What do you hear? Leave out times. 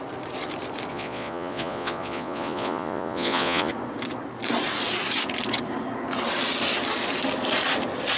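Rubbing and scraping handling noises close to the microphone.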